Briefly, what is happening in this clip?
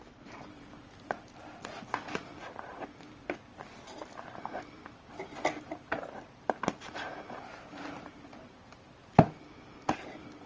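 Metal spoon scraping and clicking against a plastic ready-meal tray while stirring rice into thick curry sauce, with soft squishing.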